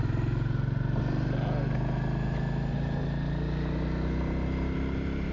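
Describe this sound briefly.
Royal Enfield Classic 350's single-cylinder engine running at road speed. Its pitch climbs slowly.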